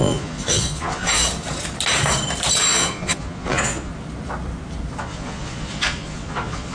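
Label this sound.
desk objects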